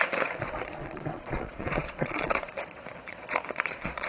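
Clear plastic bag of dried loose-leaf tea crinkling in the hands as it is handled, with irregular crackles.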